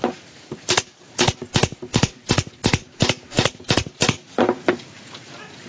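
A nail gun firing about a dozen times in quick succession, roughly three shots a second, driving nails through pine strips into a board panel, followed by a couple of softer knocks.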